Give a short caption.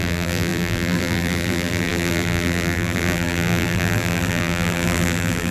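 A small engine of landscaping equipment running steadily in a low, even drone.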